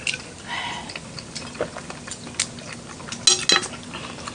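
Scattered small clicks and clinks of mussel shells and plates as boiled seafood is peeled and eaten by hand, with two sharper clacks about three and a half seconds in.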